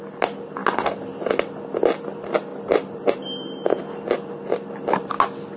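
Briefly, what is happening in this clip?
Dry chalk being bitten and chewed close to the microphone.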